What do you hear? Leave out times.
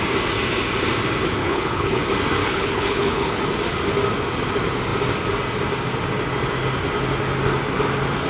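Boeing 737-300's CFM56 turbofan engines running at low taxi thrust: a steady hiss of jet noise with thin, high whines held on one pitch.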